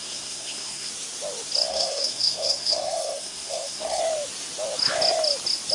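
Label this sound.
bird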